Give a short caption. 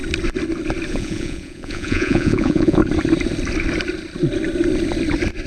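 Muffled underwater sound picked up by the microphone of a submerged Olympus Tough waterproof camera.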